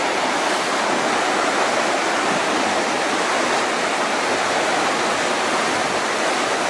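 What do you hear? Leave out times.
The Little Qualicum River rushing over rapids: a loud, steady roar of fast-flowing water.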